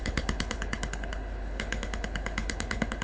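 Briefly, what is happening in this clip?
A leather beveler being tapped with a maul along the tooled lines of vegetable-tanned leather.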